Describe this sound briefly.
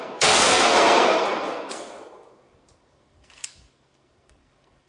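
M18 9 mm pistols firing at an indoor range: a rapid string of about ten shots.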